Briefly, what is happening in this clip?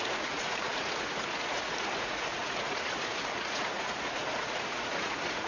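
Steady rainfall: an even hiss of rain with a fine patter of individual drops.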